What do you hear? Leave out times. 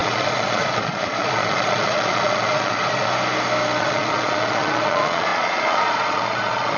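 Liebherr crawler excavator's diesel engine running steadily under working load, with a steady hydraulic whine whose pitch shifts as the boom and bucket move.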